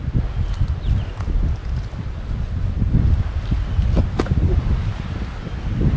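Wind buffeting the microphone as a low, uneven rumble, with footsteps through grass and dry leaves and a few light ticks, one sharper click about four seconds in.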